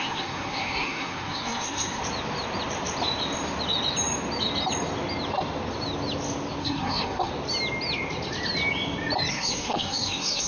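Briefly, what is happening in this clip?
Young chicken peeping.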